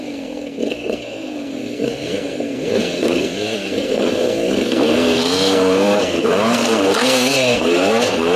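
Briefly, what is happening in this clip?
KTM 200 EXC two-stroke single-cylinder enduro engine being ridden hard on tight singletrack, its revs rising and falling constantly through a trashed exhaust pipe. Short knocks and clatter are heard from the bike over rough ground.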